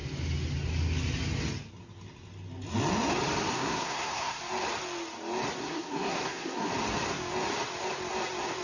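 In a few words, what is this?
car engine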